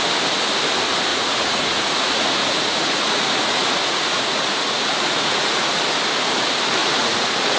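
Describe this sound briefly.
Waterfall: water pouring and crashing in a steady, unbroken rush.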